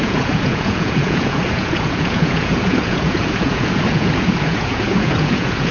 Mizarai, Lithuania, little river flows into Nemunas
some little river running into the biggest lithuanian river Nemunas
Alytaus apskritis, Lietuva, 9 September 2022